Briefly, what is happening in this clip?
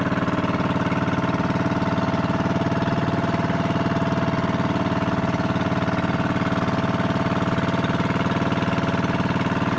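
Engine of a small motorized outrigger boat (bangka) running loud and steady at an even speed, its pitch barely changing.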